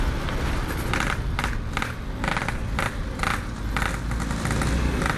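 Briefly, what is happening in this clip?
Yamaha RX-King's 135 cc two-stroke single, through a stock-style Packing Power exhaust, accelerating through the gears.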